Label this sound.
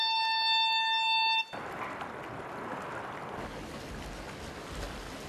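air horn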